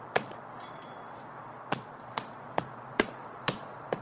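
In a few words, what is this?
knocks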